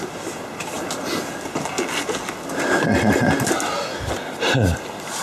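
Scattered clicks, knocks and scrapes of a man climbing through a square opening in a stone tower floor strewn with rubble and planks. A man's voice gives short falling calls or grunts about three seconds in and, loudest, about four and a half seconds in.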